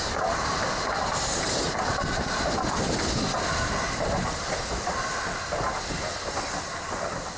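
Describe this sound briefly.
BR Standard Class 2MT steam locomotive 78019 running slowly past at close range: wheels clicking and clanking over the rails, with steam hissing from the cylinders.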